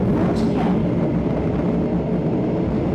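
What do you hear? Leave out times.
Underground MRT train running through a tunnel, heard from inside the carriage by the doors: a steady loud rumble of wheels on rail.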